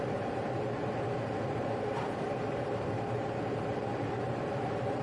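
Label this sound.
fan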